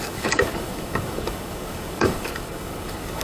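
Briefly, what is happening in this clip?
Scattered small plastic clicks and wire rustles as connector plugs are handled and pushed onto the headers of a 3D printer's control board.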